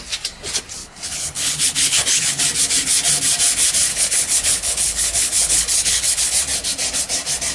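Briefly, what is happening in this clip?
A hand-held abrasive scrubbed back and forth along the rusted steel blade of a Mauser 98K bayonet in fast, even strokes, taking off rust and pitting, with a few short pauses along the way.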